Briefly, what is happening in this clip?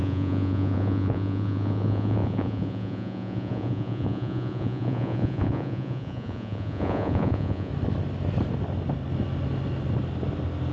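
Motorcycle engine running under way, its pitch climbing slowly.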